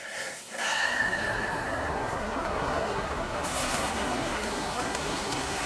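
A car running, a steady even vehicle noise that comes on suddenly about half a second in and holds.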